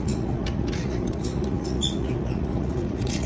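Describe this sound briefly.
A hand rustling and clicking through wood shavings inside a wooden nest box.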